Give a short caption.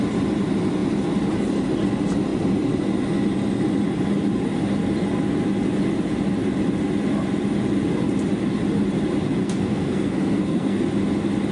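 Steady cabin noise of a Boeing 737-800 airliner on approach: engine and airflow noise with a constant low hum.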